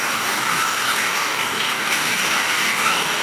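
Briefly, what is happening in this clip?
Model railway train running around the layout out of sight: a steady whirr of the locomotive's motor and its wheels running on the track, getting a little louder and quieter as it goes round.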